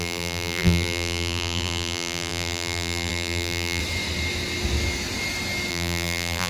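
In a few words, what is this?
electric motor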